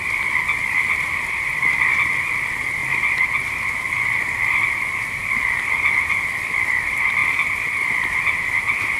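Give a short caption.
Frogs croaking in a steady, unbroken chorus of many overlapping calls, fairly high-pitched.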